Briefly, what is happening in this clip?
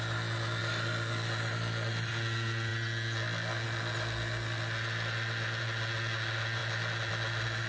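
775 DC spindle motor of a CNC 2417 desktop router running at about 6000 rpm while a carbide ballnose end mill engraves anodized aluminium, a steady low hum.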